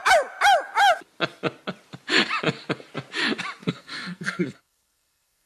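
A woman's voice imitating a dog barking: a string of short 'arf'-like barks, each rising then falling in pitch, about three a second, followed by a looser run of barks that cuts off suddenly about four seconds in.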